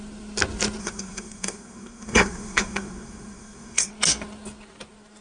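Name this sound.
chip holder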